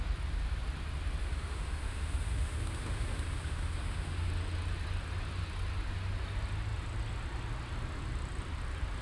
Mittags am kleinen Seeteil nahe zweier stark befahrener Strassen.
Verkehrsrauschen und eine Windböe in den Bäumen.
soundmap nrw: topographic field recordings & social ambiences
hofgarten, see an heinrich heine allee, 21 August, 10:57